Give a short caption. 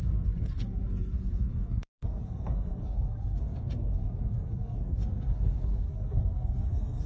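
Low, steady rumble of a car driving over a rough unpaved road, heard from inside the cabin, with a few light knocks.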